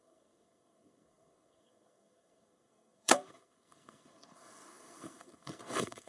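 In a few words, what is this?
compound bow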